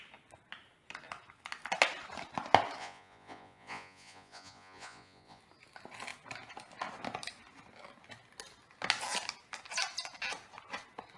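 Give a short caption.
Stiff clear plastic blister packaging crackling and clicking in irregular bursts as fingers press, squeeze and turn the pack of a fuel line kit.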